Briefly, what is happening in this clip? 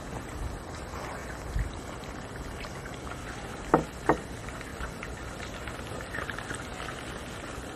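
Chicken pieces sizzling in oil in a steel pot: a steady hiss with many small crackles.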